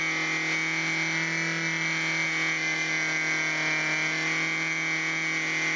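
Cox .049 model engine converted to diesel, running steadily at high, constant speed while driving a small DC motor as a generator: an even, unchanging buzz.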